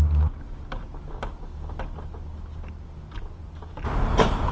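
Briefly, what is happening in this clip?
Scattered light clicks and ticks of a screwdriver and fingers working screws out of a plastic dash trim panel.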